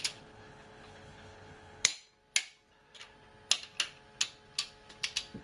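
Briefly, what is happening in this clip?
Click-type torque wrench set to 90 foot-pounds being worked over cylinder-head bolts one after another: clusters of sharp ratchet and breaking clicks.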